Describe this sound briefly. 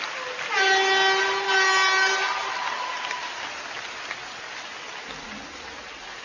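Arena crowd applauding and cheering, the applause slowly fading.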